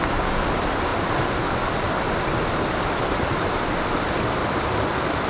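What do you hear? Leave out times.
Mountain stream running over rocks: a steady rush and babble of water.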